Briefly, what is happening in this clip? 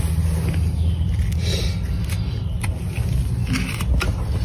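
A low steady hum with a few faint, short scrapes and clicks from a hoof knife and hands working the sole of a horse's abscessed heel.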